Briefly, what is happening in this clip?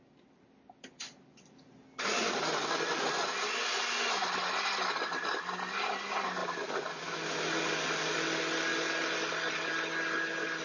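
Hamilton Beach Power Elite countertop blender with a glass jar crushing frozen fruit and ice. After a couple of short clicks.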